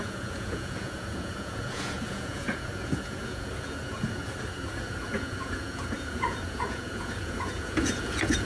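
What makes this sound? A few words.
handling noise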